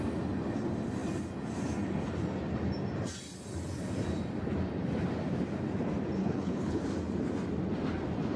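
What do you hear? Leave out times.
Freight train tank cars rolling steadily past at close range, their steel wheels clacking over the rail joints in a continuous rumble.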